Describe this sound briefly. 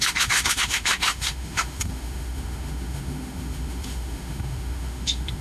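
Ground white pepper shaken from a shaker jar.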